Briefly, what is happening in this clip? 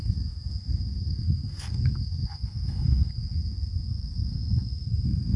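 Insects drone steadily in one continuous high note.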